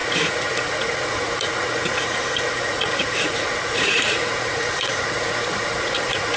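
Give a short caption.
Light, irregular clicks and ticks of a plastic hook knocking against the plastic pegs of a rubber-band loom as bands are lifted over the pegs.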